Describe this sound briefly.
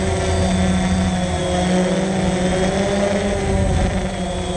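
DJI Phantom quadcopter's electric motors and propellers, heard from the GoPro mounted on the drone.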